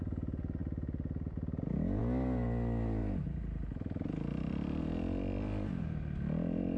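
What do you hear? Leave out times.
Dirt bike engine on a trail ride, its pitch rising and falling again and again as the throttle is opened and closed.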